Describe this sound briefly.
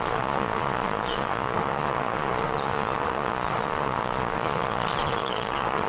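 Outdoor ambience: a steady rushing hiss and a constant low hum.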